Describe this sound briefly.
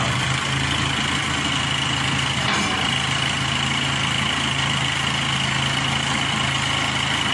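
Maxxi Bimo 102 combine harvester's engine idling steadily, with a few metal clanks as steel loading ramps are set against the truck bed.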